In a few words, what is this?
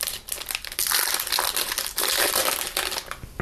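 card pack wrapper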